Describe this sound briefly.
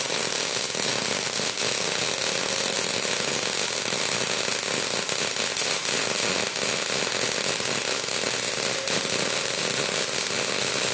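MIG (gas metal arc) welding arc with shielding gas running a bead along a plate.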